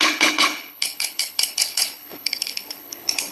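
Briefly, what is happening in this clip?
Steel padlock tugged and shaken by hand while locked, its shackle and body clicking and rattling in quick runs of sharp metallic clicks.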